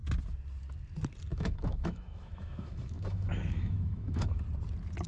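Knocks, clicks and clothing rustle as a person shifts about in a parked car and gets out of it, over a steady low rumble.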